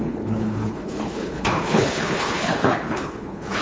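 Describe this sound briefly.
Metal oven rack with a foil pan of chili on it being slid into the oven, with scraping and rattling knocks.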